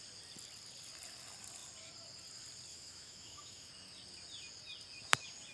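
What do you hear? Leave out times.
Steady, high insect trill in the background.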